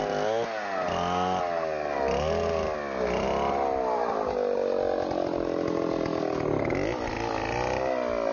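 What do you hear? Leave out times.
Two-stroke chainsaw ripping a log lengthwise into planks.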